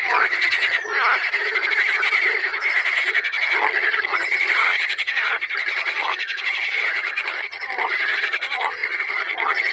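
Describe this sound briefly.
A dense chorus of many frogs calling at once, their overlapping croaks and trills running on without a break.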